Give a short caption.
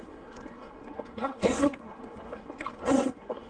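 A person slurping spicy noodles with chopsticks: three loud slurps.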